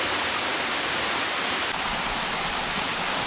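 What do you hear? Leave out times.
Rushing water: a steady, even hiss with no breaks.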